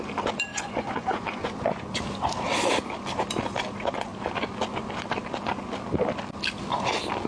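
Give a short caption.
Close-miked chewing and biting as a person eats braised meat-stuffed green peppers with rice, giving many short, irregular mouth clicks and smacks over a faint steady hum.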